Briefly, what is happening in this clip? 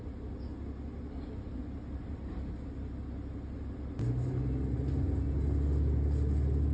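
Cabin sound of a 2005 New Flyer D40LF diesel transit bus.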